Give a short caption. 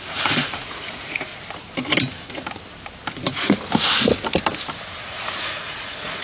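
Irregular clicks, taps and knocks of a hand tool and plastic and metal parts being handled while a bolt is done up on a bracket under a car's dashboard.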